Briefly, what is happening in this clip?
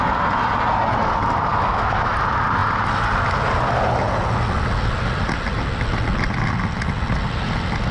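Steady wind and road noise on a moving road bicycle's camera microphone, with passing motor traffic swelling and fading.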